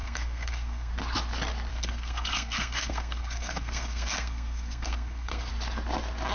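Paperboard tobacco box being pulled open by its tear strip and mangled by hand: faint, scattered tearing and crackling with short clicks, a little stronger about two and a half and four seconds in.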